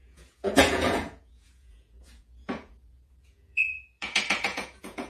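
Hard plastic kitchenware being handled: a clatter about a second in, a brief squeak, then a quick run of sharp plastic clicks near the end as the lid of a small plastic food chopper is worked off.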